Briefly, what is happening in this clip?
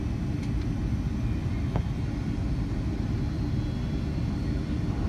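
Steady engine and airflow noise inside the cabin of a Boeing 757-200 on final approach, heard from a window seat beside the wing. The noise is mostly low in pitch and does not change.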